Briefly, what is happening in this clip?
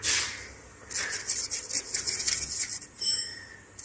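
Small brush scrubbing acetone over a cylinder head surface to wash off sooty oil deposits. It comes as runs of quick scratchy bristle strokes with brief pauses.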